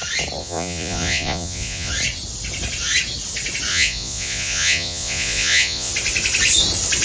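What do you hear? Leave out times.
An insect singing outdoors.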